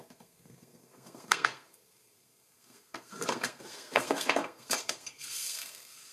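Clicks and knocks of small pliers and a beaded wire cross being handled and set down on a work table, with a short pause about two seconds in and a busier run of clicks after it.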